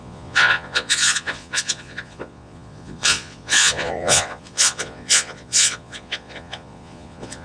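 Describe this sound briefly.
Hand ratchet driver clicking in short irregular runs as bolts are undone from a 50cc scooter's belt cover.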